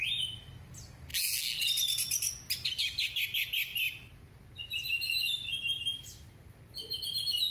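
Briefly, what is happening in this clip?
Orange-headed thrush singing: a varied run of clear whistled phrases and fast trills, one phrase after another with short pauses, over a steady low hum.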